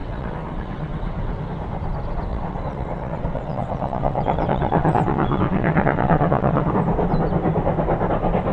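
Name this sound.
steam locomotive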